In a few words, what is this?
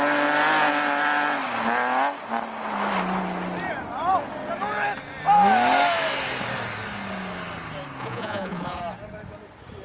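rally car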